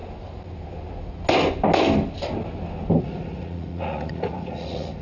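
Sharp cracks of paintball fire close by in a wooden bunker: a quick group of three about one and a half seconds in, the first and last the loudest, then one softer crack about a second later.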